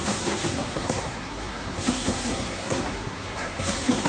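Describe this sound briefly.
CP-50A automatic turntable cartoning machine running: steady mechanical clatter as the rotary table indexes.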